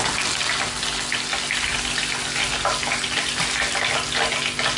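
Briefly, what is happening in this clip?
Whole egg-coated tilapia deep-frying in hot oil in a pan.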